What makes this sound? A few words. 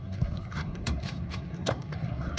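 rumble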